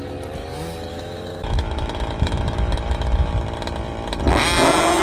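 Two-stroke gas engine of a 1/5-scale RC buggy running with a wavering pitch. About one and a half seconds in there is a low rumble, then near the end the engine revs up sharply, its pitch climbing steeply as the buggy launches at full throttle.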